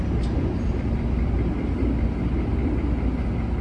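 Steady low rumble of street traffic and idling vehicles, with a brief click about half a second in.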